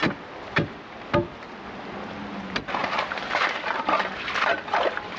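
Ice cracking and crunching: a few sharp cracks about half a second apart, then a dense run of crackling and breaking over the last half.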